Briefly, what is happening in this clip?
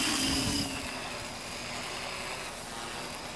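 Quadcopter's electric motors and propellers whining as it hovers and manoeuvres, the pitch rising and falling with throttle changes.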